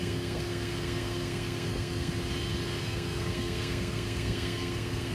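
Motorboat engine running at a steady pitch while the boat is under way, with wind rushing past.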